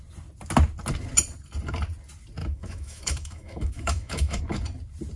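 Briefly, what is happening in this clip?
A deflated scooter tire being worked off a hub-motor wheel rim by hand.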